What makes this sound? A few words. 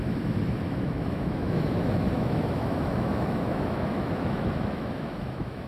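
ocean surf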